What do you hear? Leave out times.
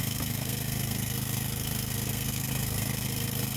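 Briggs and Stratton-engined 4.9 kVA portable generator running steadily while powering a fan heater.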